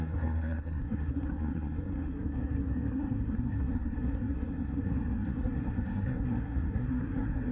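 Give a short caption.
Suzuki Inazuma GW250's parallel-twin engine running under way, its pitch rising slowly several times as it accelerates.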